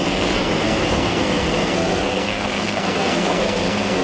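Several racing motorcycle engines running and revving together on a dirt grasstrack, their pitches rising and falling as the bikes accelerate and pass.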